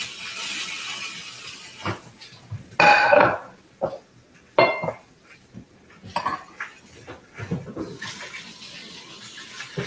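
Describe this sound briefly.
Sizzling as liquid is poured onto artichokes on a hot ridged grill pan.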